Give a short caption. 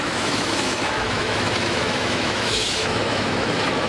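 Heavy demolition excavator at work: a loud, steady mechanical rumble and grinding noise.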